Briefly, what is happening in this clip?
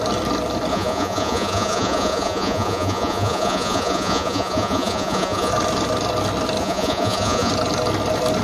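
Commercial bakery mixer running at a steady speed, its motor giving a constant whine while the beater churns butter and icing sugar into butter cream icing.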